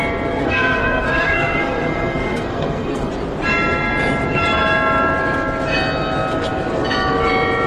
munich, 2008, the Rathaus-Glockenspiel chimes, invisisci